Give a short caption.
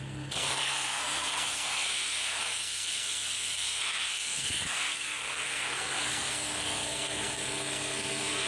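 High-pressure washer jet spraying against a truck's underside, a loud steady hiss over the steady hum of a HAWK 300-bar pressure washer pump.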